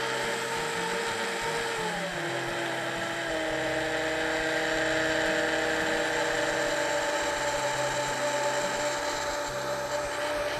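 Vitamix Vita-Prep 3 blender motor starting up and running steadily, blending seared foie gras with Greek yogurt and reduced veal stock into a smooth purée. Its whine shifts down in pitch about two seconds in, then holds steady.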